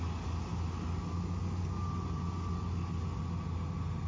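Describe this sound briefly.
Kubota DC-95 combine harvester's diesel engine running steadily under load while cutting rice, a continuous low drone that grows gradually louder as the machine comes close.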